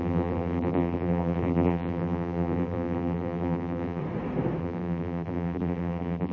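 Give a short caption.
Running noise inside a Taiwan Railway EMU900 electric multiple unit travelling at speed: a steady rumble of wheels on rail with a steady low hum.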